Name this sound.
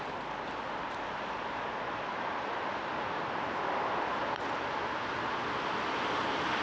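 golf putt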